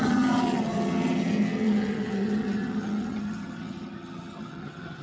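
Radial engine of a large scale-model Yakovlev Yak-55M aerobatic plane running in flight. Its note drops in pitch about a second in, then fades steadily as the plane flies off.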